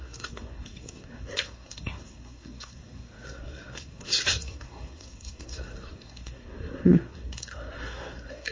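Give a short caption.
Close-miked biting and chewing of fried shrimp breaded in crushed Cheetos: sharp crunches scattered all through.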